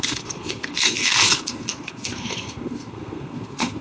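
Foil booster-pack wrapper crinkling in the hands as trading cards are slid out and handled. The loudest rustle comes about a second in, and a sharp click comes near the end.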